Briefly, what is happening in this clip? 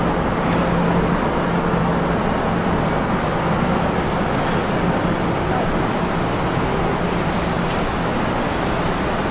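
City street traffic: a line of cars idling and creeping along a narrow street, a steady noise with a constant low hum throughout.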